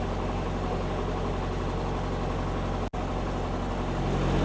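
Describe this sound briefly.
A narrowboat's diesel engine running steadily while under way, a low hum with water noise around the hull.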